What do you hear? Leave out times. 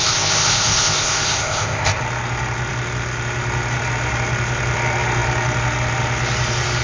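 Bench polishing motor running with a steady hum, while a drill-spun nickel-headed copper rivet is pressed against its abrasive sanding drum in several spells of high-pitched grinding hiss, sanding the head down in diameter.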